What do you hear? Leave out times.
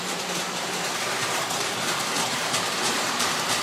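O scale model train running on the layout track.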